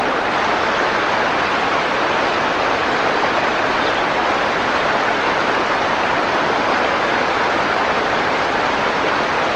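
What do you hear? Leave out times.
Creek water flowing in a steady, even rush that doesn't change.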